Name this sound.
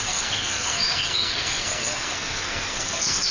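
birds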